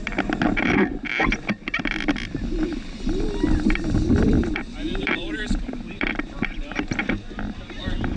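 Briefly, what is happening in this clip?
Indistinct voices mixed with repeated clattering knocks and rattles.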